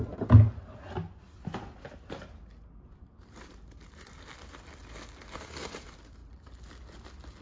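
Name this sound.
tissue paper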